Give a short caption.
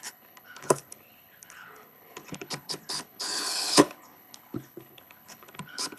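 Hitachi-branded cordless driver running screws through a small steel hinge into a pine board.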